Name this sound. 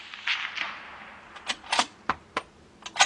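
rifle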